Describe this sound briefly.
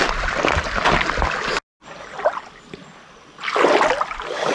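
Shallow rocky creek running over stones, a steady trickling and babbling flow. It is quieter and uneven for a stretch.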